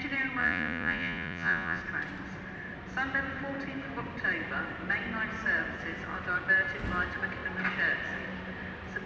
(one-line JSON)
{"title": "Bournemouth train station, UK - Bournemouth train station", "date": "2012-10-11 17:09:00", "latitude": "50.73", "longitude": "-1.86", "altitude": "36", "timezone": "Europe/London"}